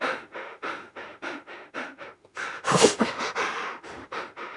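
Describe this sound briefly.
Dhole (Asian wild dog) vocalizing.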